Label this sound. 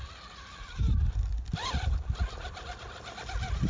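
wind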